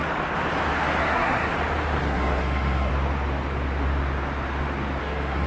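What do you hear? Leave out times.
Road traffic.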